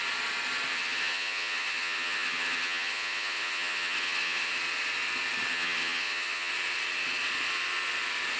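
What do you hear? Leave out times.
A few knocks and clatters.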